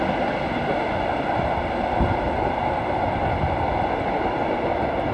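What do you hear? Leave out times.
A train running.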